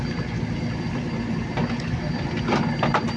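Fishing boat's engine running steadily with a low hum, with a few short knocks and scrapes about one and a half seconds in and again around two and a half seconds in as the caught fish is handled on the deck.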